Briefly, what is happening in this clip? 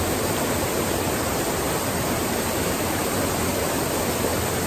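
Water rushing over a small waterfall on a woodland stream.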